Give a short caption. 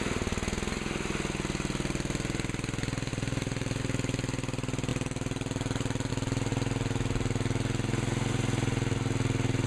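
Engine of a 1968 Sears 10 XL garden tractor running as it is driven, the engine speed rising and falling a few times.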